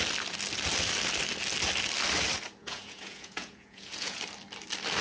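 Thin clear plastic bags crinkling as they are pulled off a pair of small hand weights, in two spells with a short lull in the middle.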